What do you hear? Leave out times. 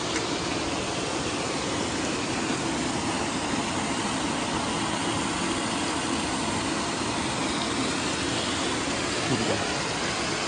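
Small waterfall pouring into a rocky pool, a steady, even rush of falling and splashing water.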